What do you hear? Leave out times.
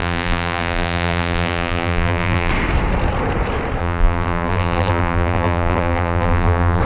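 Wind buffeting a small onboard camera's microphone.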